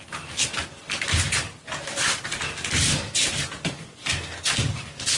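A run of irregular knocks and thumps, about eight or nine of them, the loudest around the middle.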